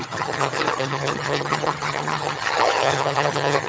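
Water splashing and sloshing in a plastic basin as a hand scrubs a toy truck under soapy water: a quick, irregular run of small splashes.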